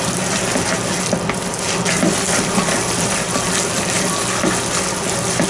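Dumpling filling of minced pork, shrimp, chives and egg being squished and mixed by hand in a plastic bowl: a steady wet squelching with scattered small clicks.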